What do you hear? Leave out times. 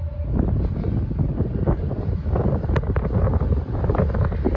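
Diesel-led freight train approaching and rolling past, a low steady rumble, with wind buffeting the microphone.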